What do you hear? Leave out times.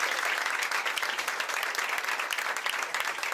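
A small crowd of people applauding, dense hand clapping.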